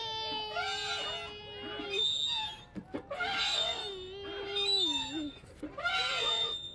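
A young child's voice making long, held vowel sounds on a steady pitch: three of them, the first two about two seconds each and the last shorter.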